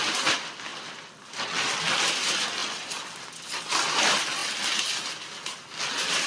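Shower curtain rustling as it is unfolded and shaken out, in several swishes of fabric.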